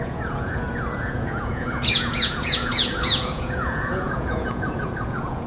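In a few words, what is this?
parakeet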